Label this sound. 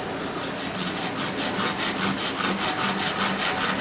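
hand saw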